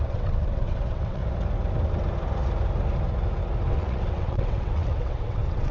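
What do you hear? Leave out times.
David Brown 770 Selectamatic's 2.4-litre three-cylinder diesel engine running steadily under load, pulling a two-furrow mounted plough through the soil.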